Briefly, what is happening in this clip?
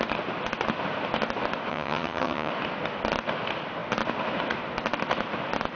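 Fireworks display: a dense, unbroken crackle of many small bursts and pops, with rising shells and their explosions overlapping at a steady level.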